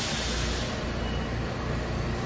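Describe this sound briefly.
An R160 subway train idles at the platform with its doors open, giving a steady low hum.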